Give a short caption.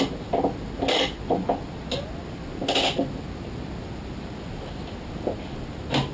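Badminton string being woven and pulled through the cross strings of a racquet on a stringing machine.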